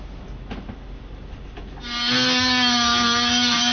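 A cordless power tool starts about one and a half seconds in and runs with a steady, high whine as it cuts into the old faucet's metal.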